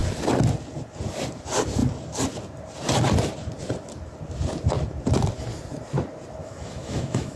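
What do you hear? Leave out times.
Leather boot stomping and pressing down into an upholstered seat cushion, giving scattered thuds and crunching creaks of the cushion and its springs.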